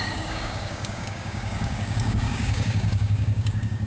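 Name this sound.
motor vehicle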